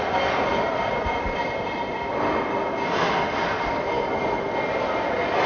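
Steady din of running machinery in a sugar refinery, with faint steady whine tones running through it.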